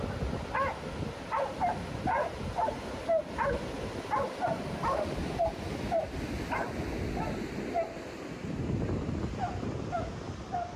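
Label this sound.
dog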